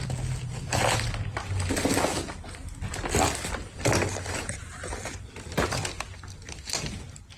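Crunching and crinkling of debris underfoot as someone walks over a littered floor, with a sharp click about six and a half seconds in.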